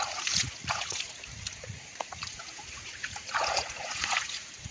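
Hands splashing and stirring in shallow water at a grassy edge, in short irregular bursts.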